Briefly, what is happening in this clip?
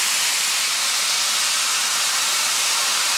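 Three-cylinder Peppercorn A1 steam locomotive 60163 Tornado blowing off steam with a loud, steady hiss from its open cylinder drain cocks.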